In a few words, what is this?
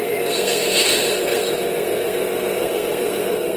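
RC truck sound unit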